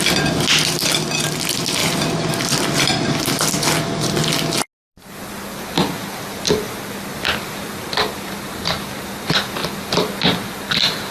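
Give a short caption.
Slime squeezed and poked by hand in a bowl. First come wet crackles and clicks.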